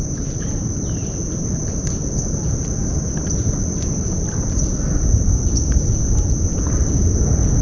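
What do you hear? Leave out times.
Steady, high-pitched insect chorus, with a low rumble underneath and a few faint ticks.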